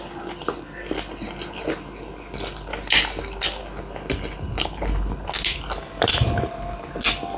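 A person chewing a mouthful of food close to the microphone, with soft wet mouth sounds and sharp smacking clicks at irregular intervals, about six in all.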